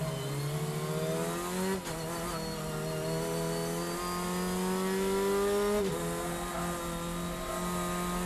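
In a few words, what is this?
race car engine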